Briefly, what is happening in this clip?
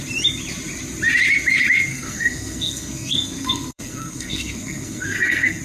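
A drongo singing: a busy run of short whistled notes and scratchy chirps.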